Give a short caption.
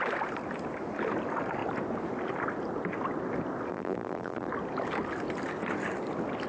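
Choppy sea water washing and slapping against a kayak's hull: a steady wash with frequent short splashes.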